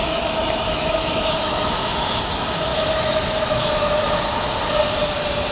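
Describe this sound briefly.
MARTA rapid-transit train pulling into the station and slowing to a stop, wheels rumbling on the rails. A whine falls steadily in pitch as the train slows.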